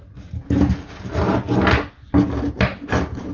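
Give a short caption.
A tarot deck being shuffled by hand.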